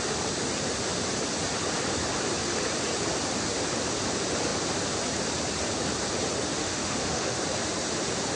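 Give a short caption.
Rough river water flowing in a steady rush.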